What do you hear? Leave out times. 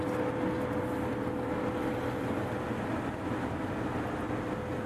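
Road and engine noise inside the cabin of a vehicle cruising at highway speed while towing a car trailer.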